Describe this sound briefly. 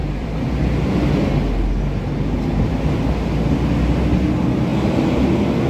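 Volvo B12BLEA articulated bus pulling away.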